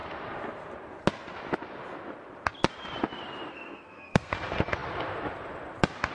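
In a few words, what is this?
fireworks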